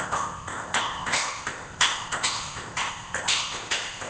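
Table tennis rally: the celluloid ball clicking off the rubber paddles and bouncing on the table in quick alternation, about three sharp hits a second.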